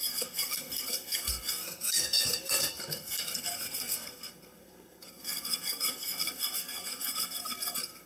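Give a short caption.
Metal wire whisk scraping and clinking around a stainless steel saucepan in quick repeated strokes, working flour into melted butter for a roux.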